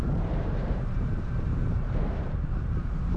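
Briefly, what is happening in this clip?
Honda 125 cc Cub motorcycle's single-cylinder four-stroke engine and exhaust running steadily while riding, with wind noise on the microphone.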